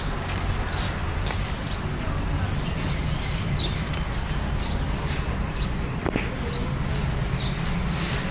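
A small bird chirping with short high calls about once a second over a low outdoor rumble, with a single sharp click a little past the middle.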